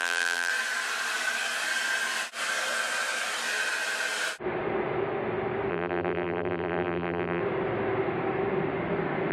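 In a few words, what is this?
hair dryer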